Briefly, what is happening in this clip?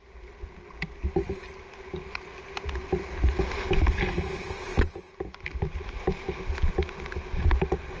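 Whitewater rushing and crashing through a steep rocky rapid as a kayak runs it, heard up close from a camera on the paddler, with water slapping and splashing, sharp knocks, and a low buffeting rumble. The sound cuts out briefly a few times.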